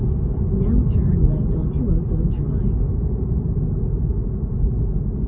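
Steady low road and tyre rumble inside the cabin of a Tesla electric car as it slows down.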